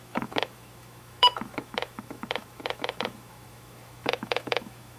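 Buttons being pressed on a Reecom R-1630D weather alert radio: a series of clicks in small clusters, with one short key beep about one and a half seconds in.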